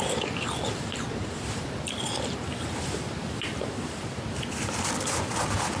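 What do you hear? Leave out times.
Flaky freezer frost crunching and crackling as it is chewed, in crisp irregular crackles.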